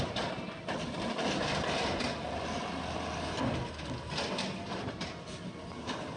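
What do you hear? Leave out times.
Peterbilt 320 CNG garbage truck with an Amrep body working at the curb: the engine runs steadily under repeated loud clanks and bangs of the body's equipment.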